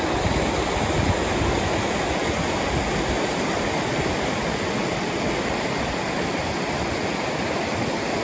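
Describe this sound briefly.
River rapids: water rushing and churning over rocks in a steady, unbroken rush.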